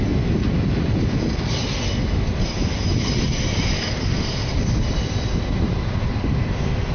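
A CRH high-speed electric multiple-unit train rolls past with a steady rumble from its wheels on the track. A high-pitched metallic squeal from the running gear comes in about one and a half seconds in and fades out about four seconds later.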